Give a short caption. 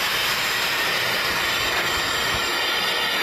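Hair dryer running steadily, blowing dust off a CRT television's circuit board during cleaning.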